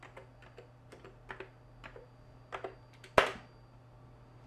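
Computer keyboard being typed on, a quick run of separate keystrokes, then one louder, sharper key press about three and a half seconds in as the web address is entered.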